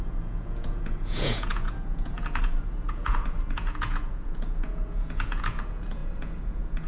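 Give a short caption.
Computer keyboard keystrokes in short, scattered clusters.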